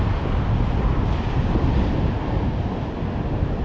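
Ocean surf washing onto the beach, a steady rushing noise, with wind buffeting the microphone.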